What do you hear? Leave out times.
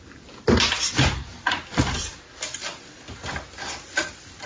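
Hard plastic parts of a Brother SE625 sewing machine being handled: irregular clicks, taps and knocks.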